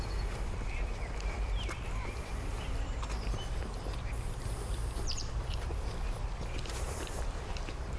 Lockdown SoundWalk @ the park, Lisboa, Portugal - Lockdown SoundWalk @ the park
Small soundwalk recording, can hear bikes, people talking and a mobile masse being transmitted outsite with Mozarts requiem as soundtrack. Recorded in bagpack situation (AB stereo config) with a pair of 172 primo capsules into a SD mixpre6.